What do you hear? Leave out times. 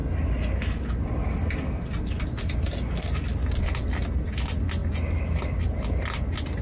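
Crickets chirping in a steady, rapidly pulsing high trill, with scattered short clicks and crunches from two striped skunks eating dry food and crumbs from a bowl.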